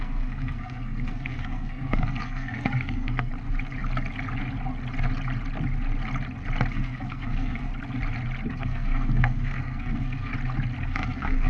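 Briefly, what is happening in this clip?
Continuous water splashing and trickling from a K1 racing kayak being paddled, with small irregular splashes throughout.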